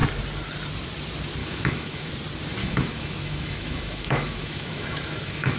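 Five light, sharp clicks at irregular intervals as small hard objects are handled and set down on a work surface during gluing, over a faint low hum.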